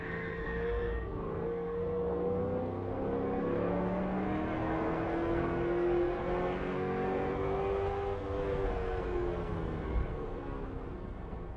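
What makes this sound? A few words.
car engine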